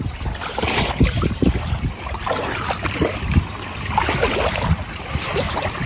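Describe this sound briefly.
Shallow water swishing and lapping as a wet cast net is dragged in through it to the shore, with wind buffeting the microphone in low rumbles.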